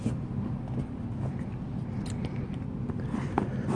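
Scissors cutting into a small cardboard box, a few sharp snips and scrapes, mostly in the second half, over a low steady room hum.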